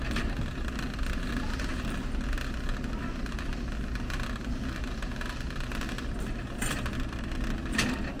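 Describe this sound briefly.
Steady low rumble of a large warehouse store's ambience, with a few faint clicks scattered through it.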